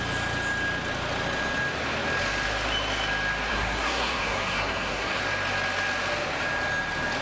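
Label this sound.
tow tractor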